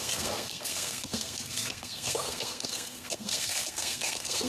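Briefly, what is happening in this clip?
Small metal-bladed hand hoe chopping into and scraping through dry, crumbly soil in a quick run of short strikes, loosening the earth for planting.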